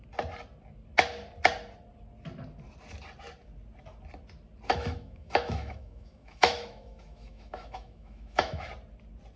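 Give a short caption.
Kitchen knife dicing a tomato on a plastic cutting board.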